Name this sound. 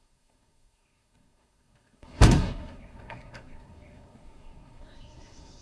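door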